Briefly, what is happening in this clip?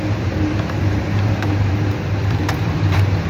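Steady low motor hum.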